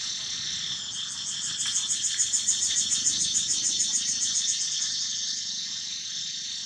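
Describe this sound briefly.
Insect chorus.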